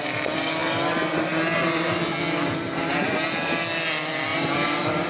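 Several motorcycle engines running and revving together, their pitches wavering and overlapping, over a steady hiss.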